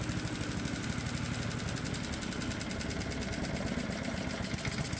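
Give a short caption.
Tecumseh engine on a Craftsman wood chipper catching on a pull of the starter cord and settling into a steady run. It is running on a cleaned carburetor with its mixture jets just set.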